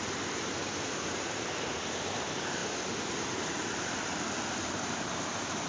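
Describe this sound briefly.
Shallow river water rushing steadily over rocks in a riffle.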